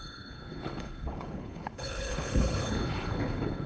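Telephone ringing: one ring dies away early on, then a second ring starts about two seconds in and fades.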